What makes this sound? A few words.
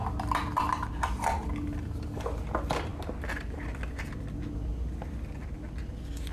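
toy packaging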